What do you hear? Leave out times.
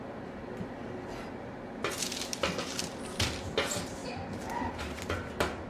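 Metal spatula scraping and clinking against a sheet pan and a wire cooling rack as cookies are lifted and set down.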